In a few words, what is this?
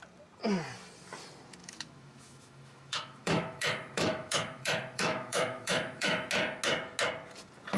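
hammering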